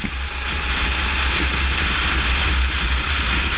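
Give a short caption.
Racing kart engine running at speed, heard from onboard the kart, with heavy wind and vibration rumble on the microphone. The sound dips briefly a few times.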